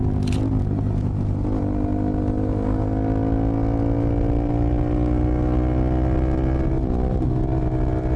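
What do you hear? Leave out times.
Yamaha R15 V3's 155 cc single-cylinder engine breathing through a LeoVince GP Corsa carbon short exhaust, accelerating hard through the gears.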